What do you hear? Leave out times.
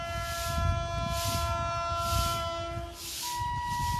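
Horn of an approaching Indian Railways electric locomotive: two long blasts of a multi-note chord.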